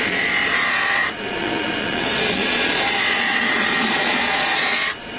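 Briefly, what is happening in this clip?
Abrasive strip pressed against a wooden candlestick spinning on an Axminster wood lathe: a loud rasping scrape in repeated strokes with short breaks, over the steady hum of the lathe.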